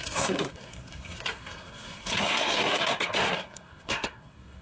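Rainwater dumped out of a bucket in a splashing rush lasting over a second, about two seconds in, with a few clinks and knocks before and after it.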